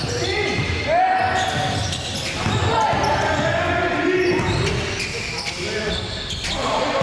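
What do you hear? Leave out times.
Basketball game in a gym hall: a ball bouncing on the hardwood floor, along with indistinct players' voices and calls, all echoing in the hall.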